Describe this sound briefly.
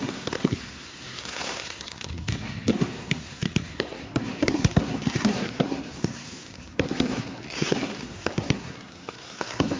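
Consumer fireworks going off in a rapid barrage: overlapping bangs from bursting shells and dense crackling.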